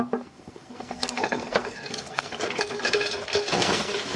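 Rustling with scattered clicks and light knocks, building up about a second in.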